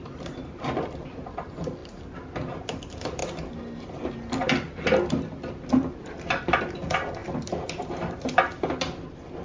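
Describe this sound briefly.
Clear cellotape crinkling and crackling in irregular small clicks as it is wrapped by hand around a bundle of front-panel connector plugs and their wires.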